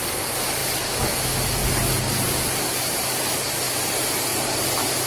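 Steady outdoor background hiss with a faint low hum under it, and a couple of faint clicks shortly after the start.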